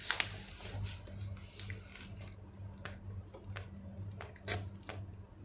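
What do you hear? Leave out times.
Handling noise from a phone held close to its microphone: scattered clicks and small rustles.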